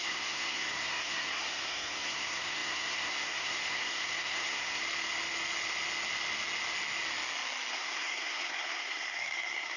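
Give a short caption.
Black & Decker RS1050E 1050 W corded reciprocating saw's electric motor running at speed with a steady whine, sparking heavily at the commutator through its vents, a sign of worn carbon brushes.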